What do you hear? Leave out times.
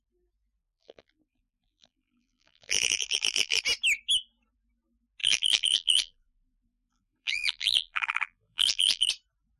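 Female greater green leafbird (cucak hijau) calling.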